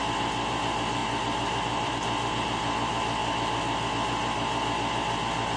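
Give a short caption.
A steady machine hum with several fixed tones, even and unchanging throughout.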